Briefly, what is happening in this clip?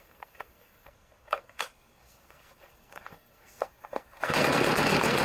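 Stihl MS290 chainsaw's two-stroke engine.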